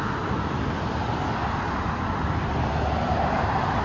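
Steady background rumble of road traffic, with no single vehicle standing out.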